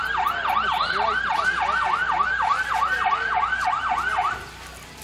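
Fire engine siren on a fast yelp, its pitch sweeping up and down about four times a second, then cutting off suddenly near the end.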